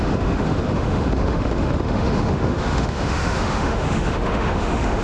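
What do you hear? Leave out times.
Steady, loud noise of a moving vehicle on the road, with wind rushing over the microphone.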